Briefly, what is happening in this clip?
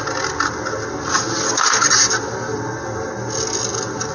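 Scissors cutting through a paper instruction sheet in a few separate, crisp snips.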